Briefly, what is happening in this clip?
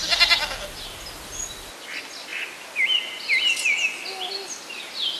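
Small birds singing and chirping.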